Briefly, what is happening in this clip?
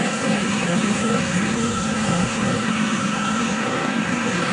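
A Syracuse Sander Co. D-2 15-inch disc sander running with a steady hum and a high steady tone, while an oak board is pressed against the spinning abrasive disc in several passes, each adding a loud hissing grind.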